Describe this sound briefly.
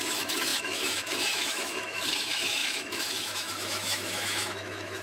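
A wood lathe spinning a wet elm blank while a gouge cuts it, giving a continuous rasping hiss of the tool shaving the wood over the steady hum of the lathe motor.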